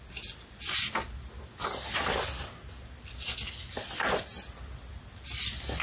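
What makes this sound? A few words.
book pages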